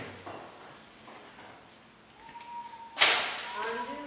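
Soft handling knocks from a rope and metal ring being worked during a ring-on-rope magic trick, then a sudden sharp whoosh-like burst a little after three seconds, followed by audience voices starting up.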